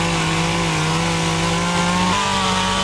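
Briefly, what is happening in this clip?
Chainsaw running at high revs while cutting through a thick tree limb, its engine note sagging and recovering as the chain bites into the wood.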